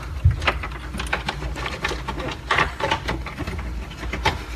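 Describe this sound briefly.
Irregular clicks, taps and rattles of a wiring harness and plastic connectors being handled and routed behind a car dashboard, over a low steady hum.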